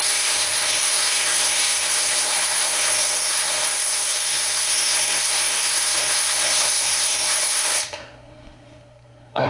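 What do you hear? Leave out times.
Airbrush spraying paint with a steady hiss.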